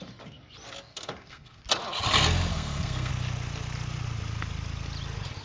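A motor trike's engine is started about one and a half seconds in: a sharp click, then the engine catches, briefly louder, and settles into a steady idle.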